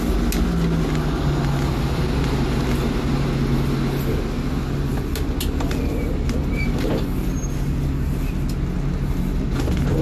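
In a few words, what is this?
bus engine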